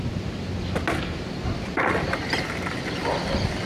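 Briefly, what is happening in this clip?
Skateboard on concrete during a kickflip attempt: wheels rolling.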